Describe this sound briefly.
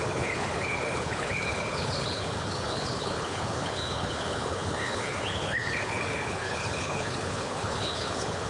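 Steady rush of a waterfall with birds singing over it, a mix of short high chirps and a few held whistles.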